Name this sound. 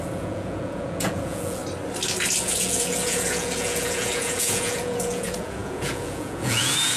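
hand dryer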